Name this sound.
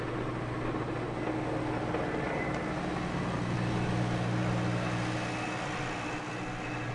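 tractor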